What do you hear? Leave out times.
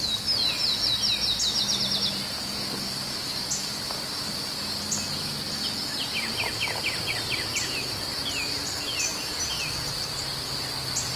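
Summer outdoor ambience: a steady high-pitched insect trill of crickets or bush-crickets.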